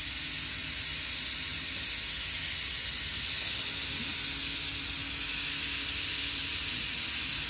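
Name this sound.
model train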